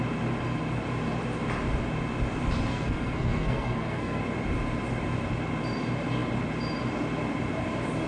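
Steady mechanical hum and hiss, with a few soft low thumps about two to three and a half seconds in.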